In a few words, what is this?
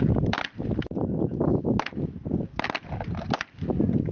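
pistol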